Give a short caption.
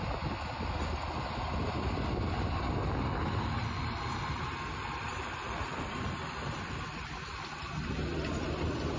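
Case IH Magnum 305 tractor's diesel engine running steadily under load, pulling a planter.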